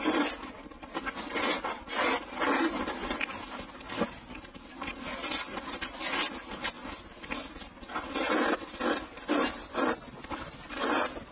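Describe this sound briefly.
Close-miked eating sounds.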